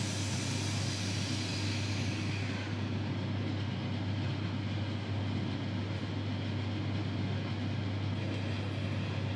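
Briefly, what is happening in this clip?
Steady low hum of a teppanyaki restaurant's room noise.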